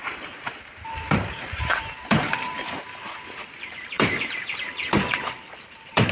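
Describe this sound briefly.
A machete chopping into the fibrous base of a young palm.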